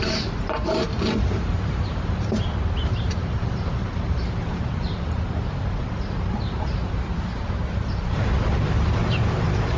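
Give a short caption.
Hand and a flat scraper rubbing and scraping grated cassava across a clay griddle while a cassava bread is spread and shaped, in short strokes that come in two runs.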